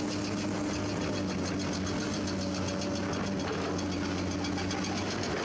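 Diesel engines of hydraulic excavators running steadily at work, the nearest a Komatsu PC200, with a fast high ticking of about eight beats a second over the engine hum.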